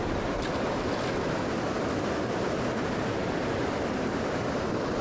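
Mountain creek water flowing steadily over rocks, a constant rushing hiss.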